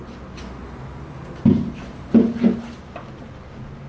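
Glue stick rubbed across a notebook page in a few faint strokes, then three soft knocks in the middle, the loudest about two and a half seconds in.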